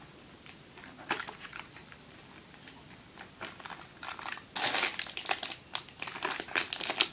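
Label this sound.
packaging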